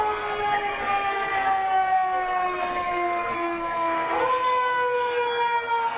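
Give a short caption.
Fire truck siren sounding in long glides.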